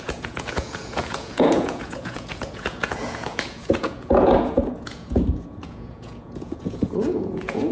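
Tarot cards being shuffled and handled, a quick run of small flicks and taps, with two louder knocks of cards on the table about one and a half and four seconds in.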